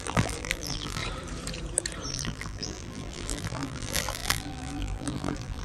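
Two cats crunching and chewing dry cat food from foam trays: faint, irregular crunching and clicking.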